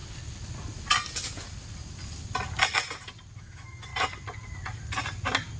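Long-pole oil palm harvesting sickle (egrek) working at a palm's frond and bunch stalks, heard as irregular clusters of sharp crackling clicks and snaps over a low rumble.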